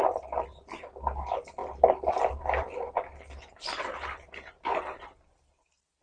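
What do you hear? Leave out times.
Water splashing at a kitchen sink as chopped long beans and shallots are rubbed and swished by hand in a bowl under the tap, with sloshing and scraping against the bowl.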